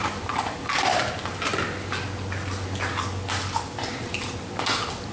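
A dog's soft mouth sounds: a few scattered wet clicks and smacks as it licks its lips, over a faint steady low hum.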